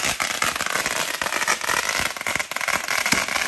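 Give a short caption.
A 10,000-round string of firecrackers going off in a continuous, dense rapid-fire crackle of bangs.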